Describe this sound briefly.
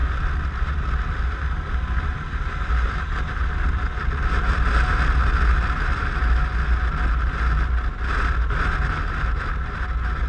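Steady wind rush on the microphone from riding a Suzuki Burgman 650 maxi-scooter at road speed, with the scooter's drone underneath.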